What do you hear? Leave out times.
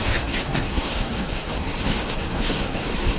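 Soft, irregular rustling and swishing of cloth being handled and folded on a cutting table.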